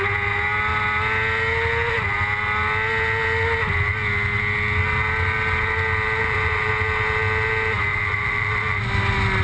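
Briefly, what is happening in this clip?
BMW S1000RR superbike's inline-four engine heard onboard at racing speed over steady wind rush.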